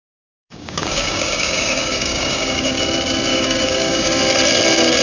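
Electric coffee grinder running and grinding beans: a steady mechanical whirr that starts with a click about half a second in.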